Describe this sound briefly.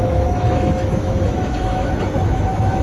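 SMRT C151B metro train running, heard from inside the car: a low rumble of the wheels on the track, with the electric traction drive whining in two steady tones that climb slightly in pitch.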